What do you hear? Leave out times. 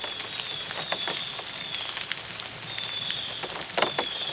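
Steady rain, with many small drops ticking one after another.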